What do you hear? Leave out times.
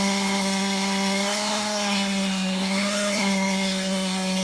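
Gasoline chainsaw cutting into a red oak trunk behind the felling notch.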